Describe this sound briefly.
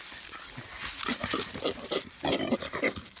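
Pig grunting in quick runs of short grunts, with a few sharp louder calls.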